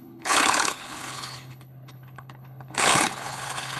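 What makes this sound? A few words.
cordless driver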